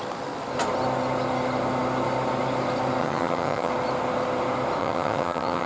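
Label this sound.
electrical hum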